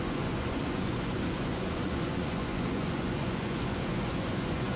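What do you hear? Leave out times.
Steady rush of airflow around a glider's cockpit in flight: an even, unbroken noise.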